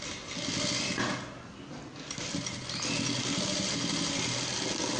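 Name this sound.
sewing machine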